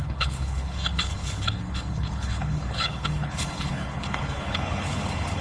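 Nokta Anfibio metal detector's audio response as the coil is swept over a lawn: short, nasal beeps repeated every half second or so, with a few lower tones, over a steady low hum.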